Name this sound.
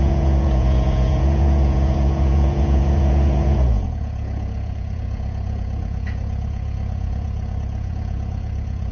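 skid steer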